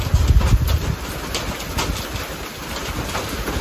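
Steady rain with wind buffeting the microphone, the rumble of the wind heaviest in the first second or so.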